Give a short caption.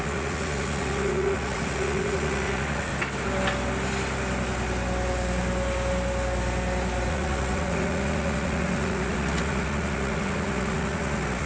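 Hydraulic excavator's diesel engine running steadily under load while digging wet sand from a ditch, with a hydraulic whine that shifts in pitch as the boom and bucket move, and a few brief knocks.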